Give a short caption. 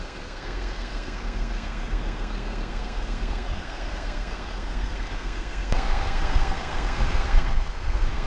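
Low rumble of a van driving slowly, its engine and tyres on the road.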